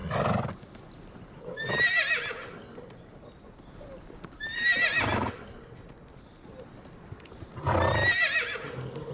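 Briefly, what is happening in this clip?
Horses whinnying: a series of loud, wavering neighs.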